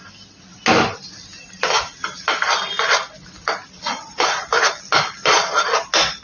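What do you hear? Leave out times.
Metal kitchenware (steel pots, plates and spoons) clanking and clattering.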